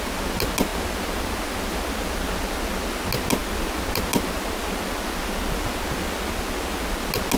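Computer mouse clicking in quick pairs, four times, over a steady low hum.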